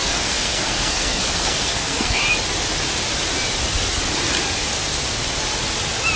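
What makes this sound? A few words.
kitten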